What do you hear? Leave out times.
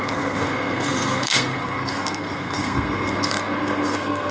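Short, sharp crunches of teeth biting into a frozen sponge dishcloth.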